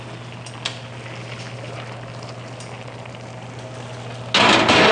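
Skillet of squash faintly sizzling off the burner, then, about four and a half seconds in, a loud short clatter and scrape as the hot pan goes into the oven to broil.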